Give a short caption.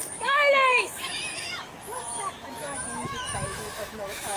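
People shouting during a football match.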